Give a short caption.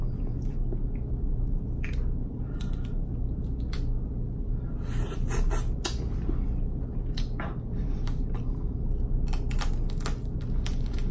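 Snow crab leg shells being cracked and snapped apart by hand, sharp irregular cracks and clicks, some in quick clusters, between quiet chewing of the crab meat.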